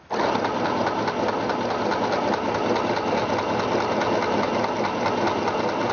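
A 505 mini portable sewing machine starting up about a third of a second in and running steadily at speed, its needle stitching a small zigzag.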